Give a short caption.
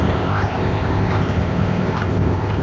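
Diesel engine of a grab-bucket crane ship running with a steady low drone while the crane slews its emptied clamshell grab back toward the hold.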